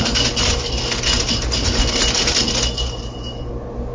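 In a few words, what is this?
rustling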